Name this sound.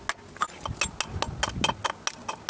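hammer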